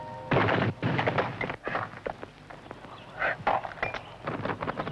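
Axe blows chopping into a tree trunk: a run of sharp, irregularly spaced strikes.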